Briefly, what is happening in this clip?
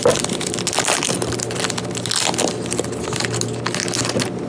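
Foil wrapper of a Topps Chrome Sapphire Edition trading-card pack being torn open and crinkled by hand.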